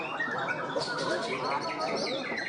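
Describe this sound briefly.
Many caged white-rumped shamas (murai batu) singing at once: a dense, unbroken tangle of overlapping whistled phrases that rise and fall in pitch.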